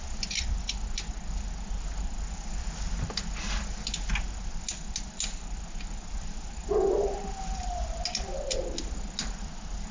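Small metallic clicks and ticks of an Allen key working the handle bolts of an MGW short-throw shifter as they are tightened, with a brief hum about six and a half seconds in.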